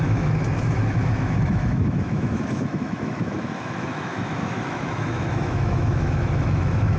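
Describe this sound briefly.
Case MX285 Magnum tractor's six-cylinder diesel engine running steadily, heard from inside the cab.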